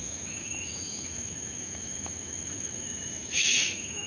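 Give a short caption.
Steady high-pitched insect drone, with faint short chirps.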